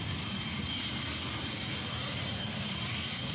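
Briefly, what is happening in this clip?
Jet aircraft engines running steadily: a constant rushing roar with a steady high-pitched whine on top.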